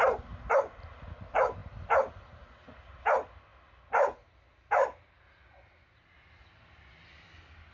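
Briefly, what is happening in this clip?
Labrador barking at a rat.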